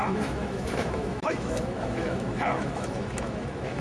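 Three short, sharp voice calls, a little over a second apart, over a steady low murmur of voices outdoors.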